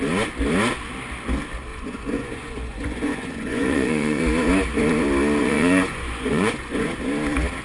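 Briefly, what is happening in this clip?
Dirt bike engine being ridden hard, its revs rising and falling continually as the throttle is worked on and off, with clatter from the bike over rough ground.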